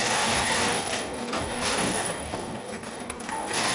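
Steel bolts clattering in loose batches as a double linear weigher discharges them down its chutes into a metal bin. There are three bursts, about two seconds apart, over the steady noise of the packing machine.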